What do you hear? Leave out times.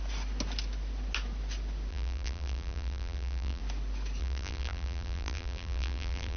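Sparse light clicks and taps of a clear plastic display case and its foam insert being handled as a small model locomotive is worked out of them.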